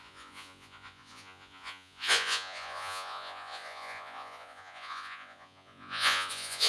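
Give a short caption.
Marbles rolling and clattering through a plastic marble run: sharp clicks as they drop through the tubes and onto the track, and longer rattling runs as they spin around the funnels and along the chutes.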